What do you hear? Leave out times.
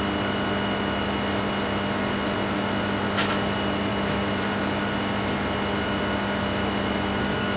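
TIG welding on steel pipe: a steady electrical hum from the arc and welding machine.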